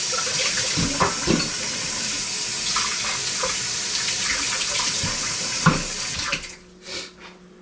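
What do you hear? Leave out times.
A few clinks and clatter of kitchenware as the soup is served.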